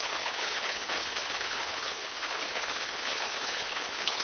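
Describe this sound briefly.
Rain soundtrack: steady rainfall on a surface.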